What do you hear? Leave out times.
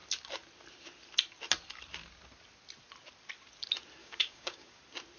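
Close-miked chewing and crunching of a cold acorn jelly rice soup with kimchi and vegetables: many short crisp crunches.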